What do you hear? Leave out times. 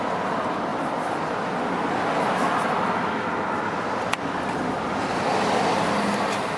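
Steady road traffic noise.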